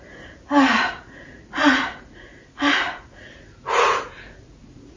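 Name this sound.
breathing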